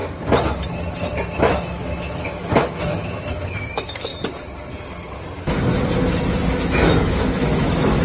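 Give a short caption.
Short steel bars clanking against one another and against a metal pan as they are handled and tossed in beside a running drill press.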